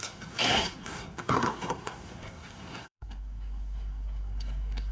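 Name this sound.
kitchenware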